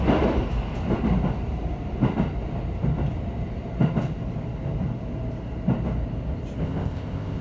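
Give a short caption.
A JR 313 series electric train running on the track, heard from inside the carriage: a steady low rumble with sharp clicks of the wheels over rail joints.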